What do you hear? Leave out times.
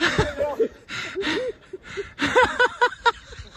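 People laughing hard.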